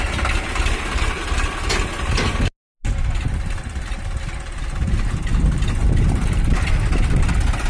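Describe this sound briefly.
Eicher 551 tractor's three-cylinder diesel engine running under load while pulling a loaded trolley over soft ground.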